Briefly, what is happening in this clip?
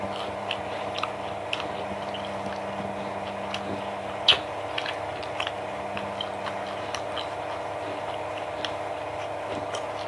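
Eating fried chicken by hand: scattered crackles and clicks of crispy skin being pulled apart and chewed, with a few louder snaps, over a steady hum.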